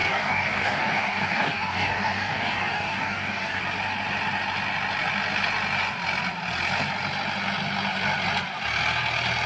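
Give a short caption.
Swaraj tractor's diesel engine running steadily under load while its Shaktiman rotavator churns the soil.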